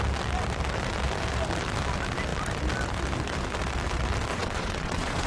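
Steady rain, with many small ticks of drops close by over an even hiss.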